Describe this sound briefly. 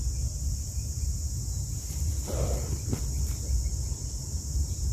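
Steady, high-pitched chorus of insects such as crickets, over a low rumble.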